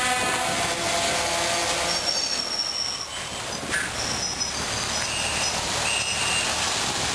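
Heavy lorries driving past in a convoy, a steady mix of diesel engines and tyre noise. A truck's horn sounds for about two seconds at the start, and brief thin high tones follow a few seconds later.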